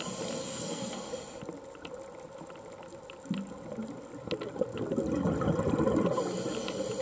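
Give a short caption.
A scuba diver breathing through a regulator, taking four breaths.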